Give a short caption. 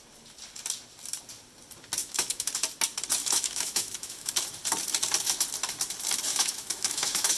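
Hail striking the windows and house.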